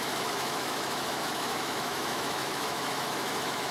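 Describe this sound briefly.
Light helicopter in cruise flight heard from inside the cabin: a steady drone of engine and rotor with a strong low hum under a wide rushing noise.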